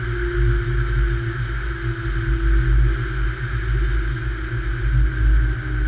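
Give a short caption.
Light-rail train running along its track.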